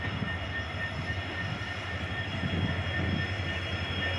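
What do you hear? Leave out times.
Passenger train rolling into a station, heard from an open coach door: a steady low rumble and clatter of the wheels.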